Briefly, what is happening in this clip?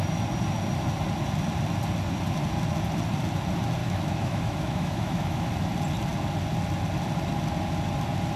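Steady low rumble of a Boeing 777-300ER's twin GE90 turbofan engines as the airliner climbs away after takeoff.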